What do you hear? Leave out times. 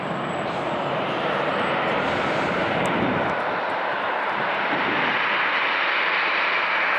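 Boeing 737-700's CFM56-7B turbofan engines running at taxi power, a steady jet hiss and rumble.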